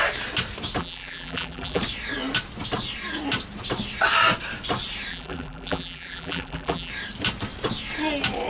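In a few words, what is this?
panting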